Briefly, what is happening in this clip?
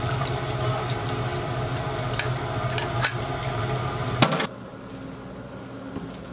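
Pressed sushi-rice patty deep-frying in hot oil in a commercial fryer.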